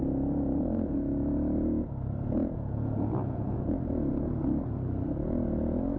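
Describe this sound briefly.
HJ250 motorcycle engine running under load on a rough off-road trail, the revs rising and easing with a few short drops.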